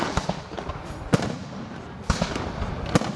Dzerginsk, near Nikolo-Ugreshsky Monastery, St. Nicholas the Miracle-Worker day